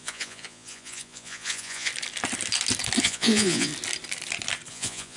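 Plastic packaging crinkling and rustling, with small clicks of plastic tools, as a drawstring pouch of diamond-painting tools is opened and a plastic packet of them is tipped out; the crinkling gets denser about two seconds in.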